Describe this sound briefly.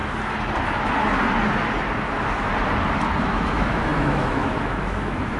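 Road traffic on a busy high street.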